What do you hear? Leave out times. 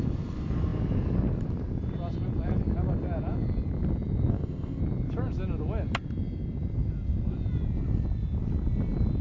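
Wind rumbling on the microphone, with the electric motor and propeller of a radio-controlled E-flite Apprentice trainer plane whining faintly in flight.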